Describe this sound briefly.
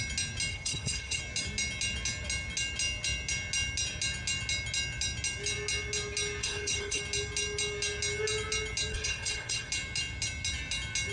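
Steam train hauled by the 0-6-4T tank locomotive Torch Lake running along the line.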